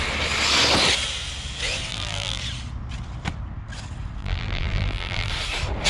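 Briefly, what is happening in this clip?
Arrma Kraton 8S RC monster truck driven flat out on dirt: its brushless motor whine rises and falls with the throttle over heavy wind rumble on the microphone.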